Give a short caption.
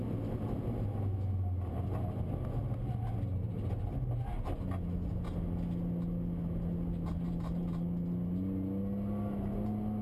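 BMW E36 323ti's 2.5-litre straight-six heard from inside the cabin, pulling hard up through the gears. Its pitch climbs, drops back at each shift and climbs again.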